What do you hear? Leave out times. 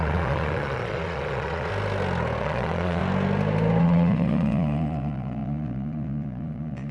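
Farm tractor engine running.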